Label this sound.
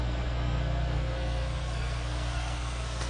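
machine hum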